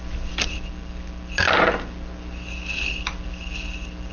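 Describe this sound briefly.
A few light scissor snips trimming a paper tag.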